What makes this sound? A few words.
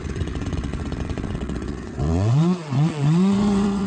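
chainsaw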